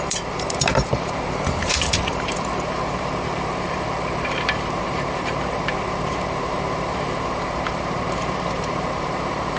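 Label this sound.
hand tools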